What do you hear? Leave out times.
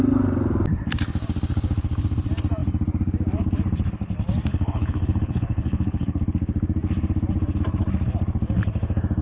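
Suzuki DR-Z dirt bike's single-cylinder four-stroke engine heard from on board while riding a rough track.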